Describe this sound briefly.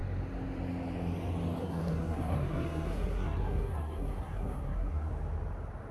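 A motor vehicle driving past.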